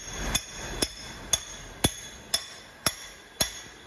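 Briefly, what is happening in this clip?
Hammer tapping on a workpiece in a milling-machine vise.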